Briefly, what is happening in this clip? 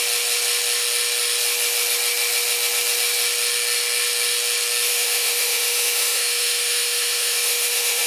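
Metal lathe running steadily, with an even whine, as the tool skims the outside diameter of a cast iron chuck backplate.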